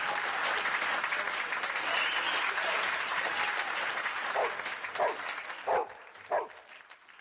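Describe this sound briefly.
A crowd applauding.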